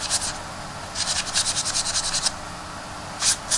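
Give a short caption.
Paper towel rubbing against a small DC motor's pulley, faint quick scratchy strokes in a few short runs, as melted rubber drive-belt residue is wiped off it.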